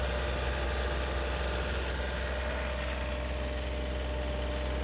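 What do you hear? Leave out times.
BOMAG BW 120 AD-5 tandem roller's Kubota D1803 diesel engine running steadily, a low rumble with a thin steady whine over it.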